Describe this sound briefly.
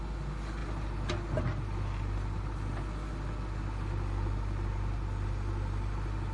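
An engine idling steadily with a low hum, broken by a few sharp clicks.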